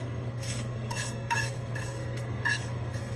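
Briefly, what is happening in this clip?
Metal ladle stirring rice porridge in a stainless steel pot, with scattered clinks and scrapes of metal on the pot.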